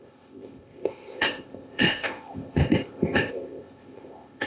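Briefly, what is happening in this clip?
Metal cutlery clinking and scraping against a cut-glass bowl while someone eats from it.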